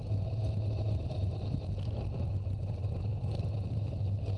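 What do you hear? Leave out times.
Wind rushing over the microphone of a camera on a bicycle coasting downhill, with steady low tyre rumble on tarmac.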